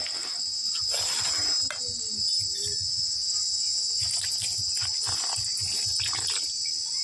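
Crickets chirring steadily at a high pitch, over a steel ladle scraping and stirring flour in a metal bowl, with water poured into the bowl about five and a half seconds in.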